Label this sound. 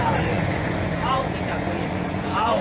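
voices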